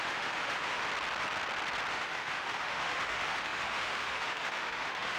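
Steady rushing hiss of air streaming past the onboard camera of a foam RC delta wing in flight, even throughout with no distinct motor tone.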